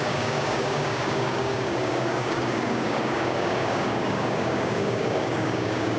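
Pack of dirt-track race cars running at speed on the oval, several engines overlapping in a loud, steady drone.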